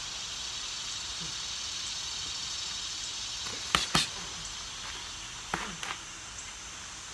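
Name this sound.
boxing gloves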